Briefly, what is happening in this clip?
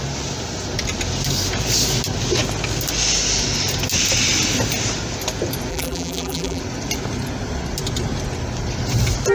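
Inside a car driving slowly: the engine and road noise make a low, steady hum that grows a little louder over the stretch.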